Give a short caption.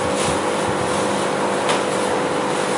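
Steady hum and hiss of a running fan.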